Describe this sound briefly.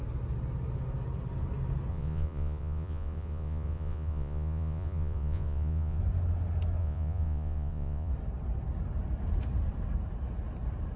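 1977 Cadillac Eldorado's 425 cubic-inch V8 running under way, heard from inside the cabin as a steady low rumble with road noise.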